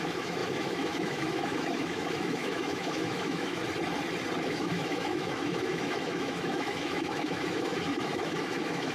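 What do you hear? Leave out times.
Steady rushing noise of running water, even and unbroken.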